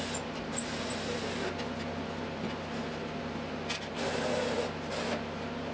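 Power drill/driver running in short spells, driving a wood screw down through the top panel into a wooden rib, over a steady low background hum.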